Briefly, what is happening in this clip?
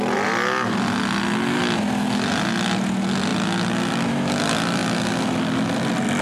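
ATV and side-by-side engines revving hard while churning through deep mud, the engine pitch rising and falling over and over as the throttle is worked.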